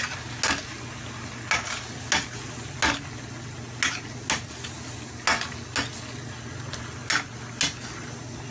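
A spatula knocking and scraping against a stainless steel skillet while stir-frying sliced cucumber, egg and tomato. There are about a dozen sharp clacks, uneven, roughly every half second to a second.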